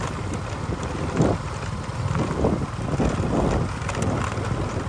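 Wind buffeting the microphone: a steady low rumble, with faint short knocks now and then.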